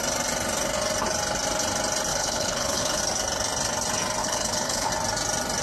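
Refrigeration vacuum pump running steadily while it evacuates a refrigerator's sealed system through the manifold hoses, with a light tap about a second in.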